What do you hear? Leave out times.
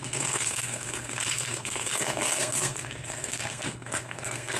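Gift wrapping crinkling and rustling in uneven spurts as a small present is unwrapped by hand.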